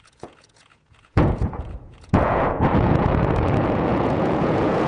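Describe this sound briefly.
Silo launch of a Dnepr rocket, a converted SS-18 ICBM: after a few faint crackles, a sharp bang as the rocket is ejected from its silo.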